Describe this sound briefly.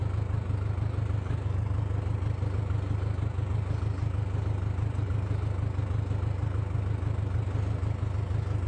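An engine running steadily at one speed: a deep, even drone that does not rise or fall.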